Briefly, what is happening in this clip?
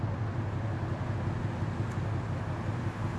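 Outdoor street traffic noise with a car driving past.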